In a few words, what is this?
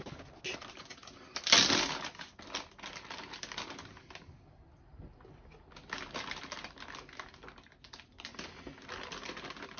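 plastic bag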